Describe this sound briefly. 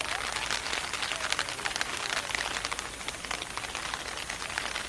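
Steady rain pattering on hard surfaces, a dense hiss of many small drop ticks.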